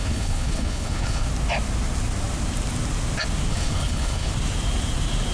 A very clean recording od the city park Herngarten in Darmstadt during lockdown. Not many side sounds like cars etc. are hearable